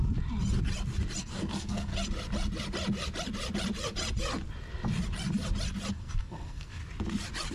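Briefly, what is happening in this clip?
Farrier's rasp filing a horse's hoof.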